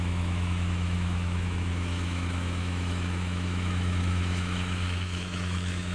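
Small light helicopter's engine and rotor running steadily, a loud, even drone with a low hum and a hiss. Near the end a rising, wavering pitched sound cuts in over it.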